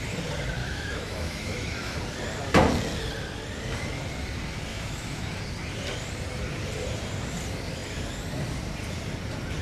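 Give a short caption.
Several 1/12-scale GT12 electric RC race cars lapping a carpet track, their electric motors whining up and down over and over as they accelerate and brake.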